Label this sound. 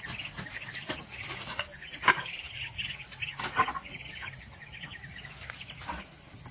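insects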